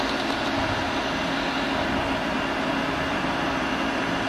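YCM Supermax Max-1 Rebel CNC vertical machining center running its demo program in the air, with nothing being cut: a steady machine hum with a faint high whine.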